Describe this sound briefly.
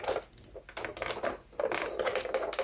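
Thin clear plastic blister tray crinkling and clicking as hands handle it.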